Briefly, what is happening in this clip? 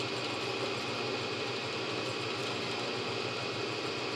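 Rockwell milling machine running steadily while its drill is fed down by the quill handle to drill indent holes around an indexing wheel set on an indexing table.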